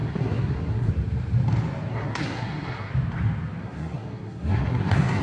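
Roller hockey play in a large sports hall: inline skate wheels rumbling over the wooden floor, with sharp knocks of sticks and ball, the loudest about halfway through and again near the end.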